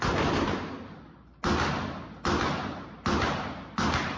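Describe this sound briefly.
Gunshots at a shooting range.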